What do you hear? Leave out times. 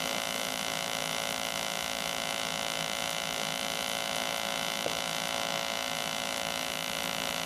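AC TIG arc from an Everlast PowerTig 250EX welding aluminium: a steady buzzing hum that starts abruptly as the arc is struck and holds evenly throughout.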